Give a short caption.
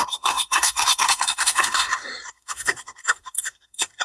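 Hand scraper scraping caked grime off a BMW E30's aluminium exhaust heat shield: runs of rapid, scratchy strokes of metal on metal, broken by short pauses.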